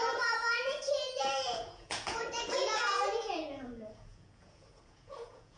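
A young child's high voice calling out in two long vocal stretches without clear words, the second sliding down in pitch, with a few sharp clicks or claps in between.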